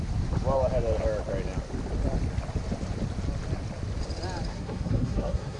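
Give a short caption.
Steady wind rumble buffeting the microphone over water rushing along the hull of a sailboat under way under sail.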